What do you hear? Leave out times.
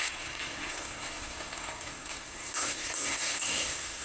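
Cut okra sizzling in hot oil in a steel kadhai, a steady hiss that eases slowly.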